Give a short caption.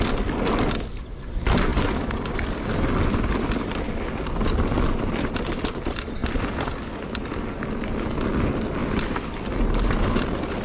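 Mountain bike ridden fast down a dirt singletrack: tyres rolling over dirt and stones with a steady rumble, wind on the helmet-mounted microphone, and many small rattles and knocks from the bike.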